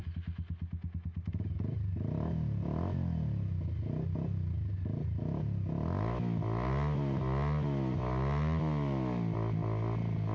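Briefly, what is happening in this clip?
Bajaj Pulsar 150's single-cylinder four-stroke engine breathing through a Yoshimura aftermarket exhaust.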